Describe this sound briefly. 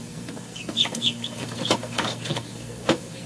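Newly hatched chicks peeping faintly inside an egg incubator.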